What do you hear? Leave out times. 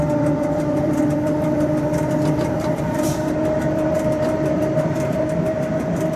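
Cab of a Rhaetian Railway Ge 6/6 II electric locomotive under way: a steady electric hum over the rumble of wheels on rail, with light clicking from the track.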